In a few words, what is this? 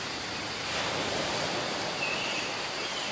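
ocean waves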